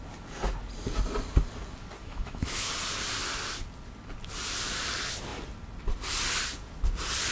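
Close-miked whispering in four short breathy phrases in the second half, each under a second, with a few faint soft clicks before them.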